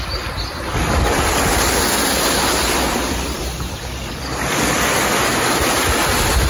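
Small waves washing up on a sandy beach, the surf swelling twice and falling back, with low wind buffeting on the microphone.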